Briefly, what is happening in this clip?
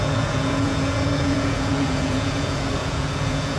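Cardio exercise machine running with a steady mechanical hum.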